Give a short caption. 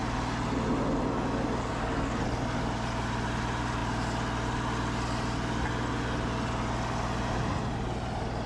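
Combination sewer-cleaning (WUKO) truck running steadily, its engine driving the high-pressure water pump that feeds the jetting hose in the drain.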